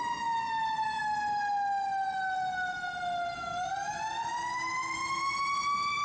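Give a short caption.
Fire engine siren wailing.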